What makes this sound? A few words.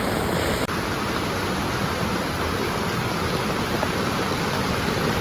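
rain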